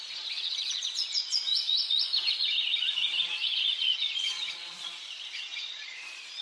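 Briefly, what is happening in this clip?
Insect chorus: dense, high-pitched chirping that swells and fades several times.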